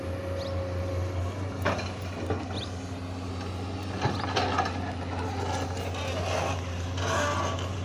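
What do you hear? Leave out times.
Komatsu hydraulic excavator working: its diesel engine runs steadily under load while the boom and bucket move, with a few sharp metallic clanks from the bucket and linkage.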